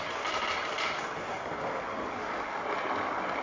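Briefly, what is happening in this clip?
Model train running along its track close by: a steady rattling hum of its electric motor and wheels.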